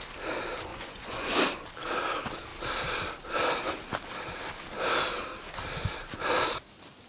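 A man breathing hard in loud, irregular gasps about every half to one second, from the exertion of hauling a loaded hiking trolley. The breathing stops abruptly near the end.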